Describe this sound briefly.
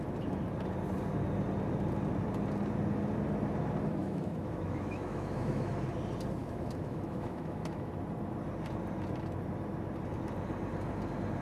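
Volvo FH truck's diesel engine heard from inside the cab, running steadily while driving at low speed, its note rising and falling with speed.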